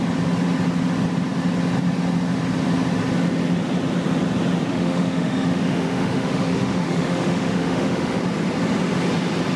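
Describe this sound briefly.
Cabin noise of a Zenair Zodiac 601XL-B light aircraft in cruise flight: its Rotax 912ULS four-cylinder four-stroke engine and propeller running steadily at about 5,000 rpm, under a constant rush of air noise.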